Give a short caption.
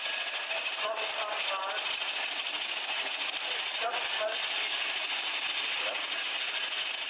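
Veteran car engines running as the cars drive off, heard as a steady rattling hiss, with faint snatches of voices from onlookers.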